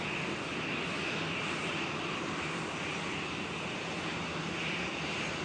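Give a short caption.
WestJet Boeing 737's jet engines running steadily at high power, a broad rushing noise with a high whine, as heard from beside the runway at takeoff.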